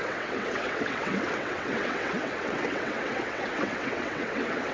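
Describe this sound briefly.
Steady sound of a small stream's water flowing.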